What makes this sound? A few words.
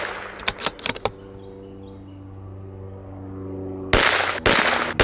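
rifle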